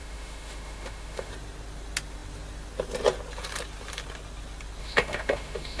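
Mid-1970s Falcon transistor radio just switched on after repair and struggling to work. Scattered clicks and crackles sound over a low steady hum, and near the end a high steady whistle sets in.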